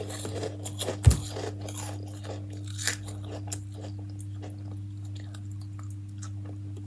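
A child chewing crunchy snack food with small, irregular crunches, over a low steady hum. A single thump about one and a half seconds in is the loudest sound.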